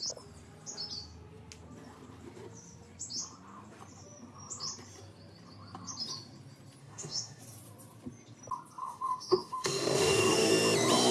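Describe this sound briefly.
Short, high bird chirps and light handling noises.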